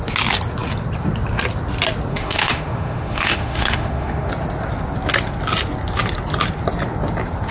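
Blue Bay Shepherd dog crunching raw chicken feet: about a dozen sharp, irregular cracks of small bones between its teeth, the loudest a little under two and a half seconds in.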